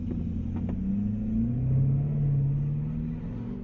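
Ford F-250 Super Duty pickup's engine pulling away, heard from inside the cab: its note rises about a second in, levels off, then fades toward the end.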